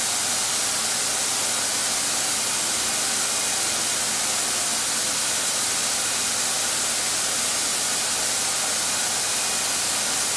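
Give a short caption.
Harbor Freight HVLP turbine sprayer running: its turbine blower pushes air through the hose and spray gun as a loud, even hiss, with a faint steady whine under it.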